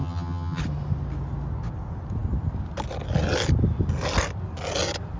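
Steel brick trowel scraping wet mortar off fresh brickwork: a short scrape about half a second in, then three longer rasping strokes in the second half.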